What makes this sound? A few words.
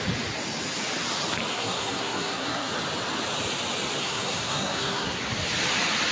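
waterfall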